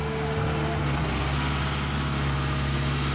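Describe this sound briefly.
Cat 289D compact track loader's diesel engine running steadily under load as its grapple lifts a log.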